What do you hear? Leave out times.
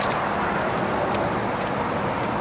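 Steady, faint outdoor background noise: an even hiss with no distinct events.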